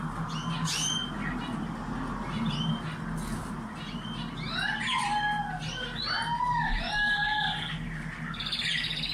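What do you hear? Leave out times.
Domestic canaries singing: long runs of rapid trills and rolls with clear whistled notes, one phrase straight after another.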